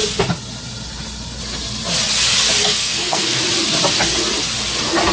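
Sausage and vegetables frying in a nonstick wok, sizzling, while a wooden spatula stirs them with light taps and scrapes against the pan. The sizzle grows louder about one and a half seconds in.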